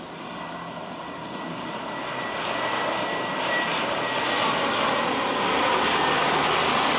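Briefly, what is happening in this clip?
Lockheed C-130 Hercules's four turboprop engines as the aircraft flies in low, growing steadily louder throughout.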